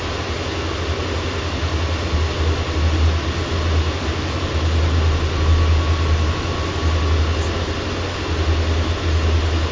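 Steady low hum and faint hiss of room and microphone background noise, with a faint click about seven and a half seconds in.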